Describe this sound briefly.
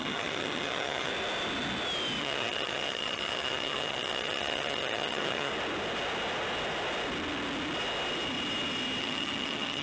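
Model airplane motor and propeller, heard very loud through the onboard camera's microphone.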